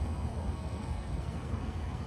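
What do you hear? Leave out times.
Ducklings peeping: short high peeps scattered through, in two bunches, over a steady low background rumble.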